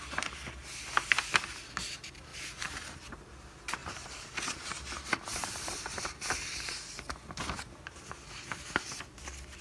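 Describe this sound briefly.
A sheet of paper being folded by hand into a paper airplane: irregular rustling and scraping as it is moved and creased, with many short sharp crinkles.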